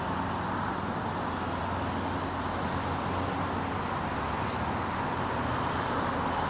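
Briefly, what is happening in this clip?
Steady city street traffic: cars running along the road with an even rumble of tyres and a low engine hum.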